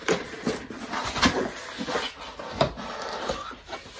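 A cardboard mailer box being opened and its contents handled: irregular light knocks, scrapes and rustling of cardboard and packing.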